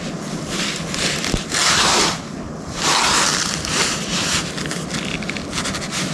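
Close handling noise as hands tie a hook onto a fishing trace: a small click about one and a half seconds in, then two brief rustling rushes.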